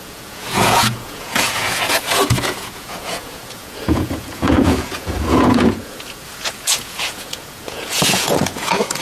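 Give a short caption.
Intermittent rubbing, scraping and knocks of hard plastic parts being handled: a 4-inch plastic elbow and hose adapter being fitted and bolted to a plastic trash-bin lid.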